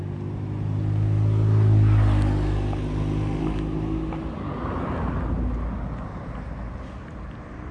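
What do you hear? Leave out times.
A motor vehicle driving past on the road beside the canal.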